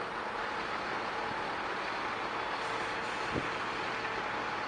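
Heavy diesel dump trucks and snow-removal equipment running in a steady din, with a short high hiss about three seconds in and a single knock just after.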